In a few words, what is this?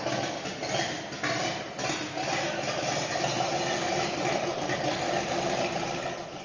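tractor engine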